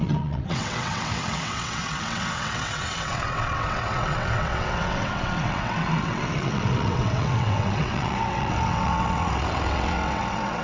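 A power tool running steadily, cutting in suddenly about half a second in: a harsh hiss with a wavering whine over a low hum.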